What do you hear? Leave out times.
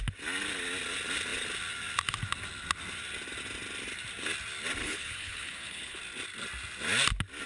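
Motocross dirt bike engine being ridden hard, revving up and falling back again and again through the gears, with wind rushing over the microphone and frequent sharp knocks from the bumps.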